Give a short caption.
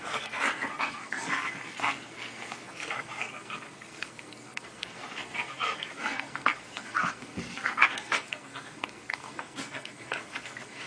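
Two Airedale terriers play-fighting, panting and huffing in many short, irregular breaths as they mouth at each other.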